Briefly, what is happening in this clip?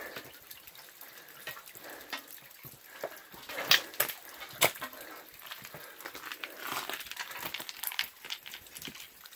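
Meltwater dripping and trickling inside a snow tunnel, with the hiss of running water under the snow. Over it come scattered clicks and scrapes of boots and ice axes on wet rock as people scramble through.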